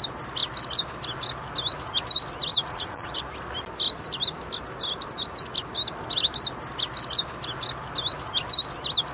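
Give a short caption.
Male painted bunting singing.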